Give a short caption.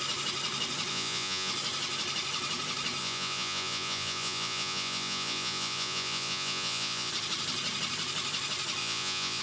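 Small LEGO electric motor driving a pneumatic pump, running steadily with a fast, even rattle as it keeps the air supply charged.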